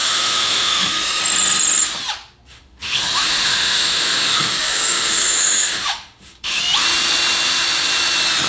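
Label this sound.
power drill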